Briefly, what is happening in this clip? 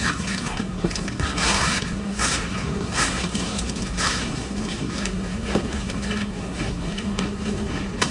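Crunchy chunks of frost and shaved ice being bitten and chewed: irregular crisp crunches, some sharper than others, over a steady low hum.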